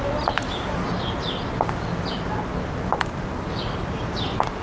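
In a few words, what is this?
high heels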